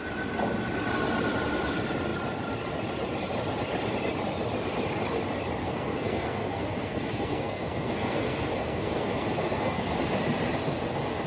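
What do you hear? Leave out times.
Express train hauled by a WAP4 electric locomotive passing at speed.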